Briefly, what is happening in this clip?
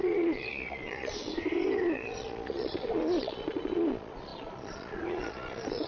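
A flock of rock pigeons cooing, many low coos overlapping without a break.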